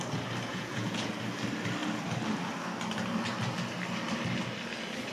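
Model diesel locomotive running on its track: a steady electric motor hum with wheels clicking over the rail joints as it passes and heads off toward the incline.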